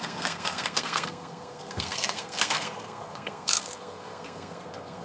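A plastic potato chip bag (Sabritas) crinkling in bursts as chips are taken out, then a crisp crunch of a potato chip being bitten about three and a half seconds in.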